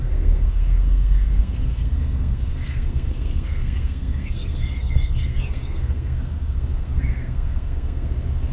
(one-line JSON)
{"title": "Morasko, Krakowiakow i Gorali road - break during a bike trip", "date": "2015-05-24 13:06:00", "description": "taking a break during a bike trip on a field road leading to the back of the municipal landfill. very mellow, hot afternoon. rural area ambience. having a snack do some sounds of chewing can be heard. three bikers swooshing by.", "latitude": "52.49", "longitude": "16.90", "altitude": "94", "timezone": "Europe/Warsaw"}